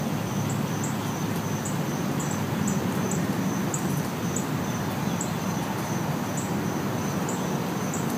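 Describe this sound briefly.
Insects chirping faintly and steadily: a high, evenly pulsing trill with short, sharper chirps repeating over it, above a low, even background rumble.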